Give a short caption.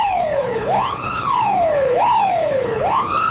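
Emergency-vehicle siren wailing.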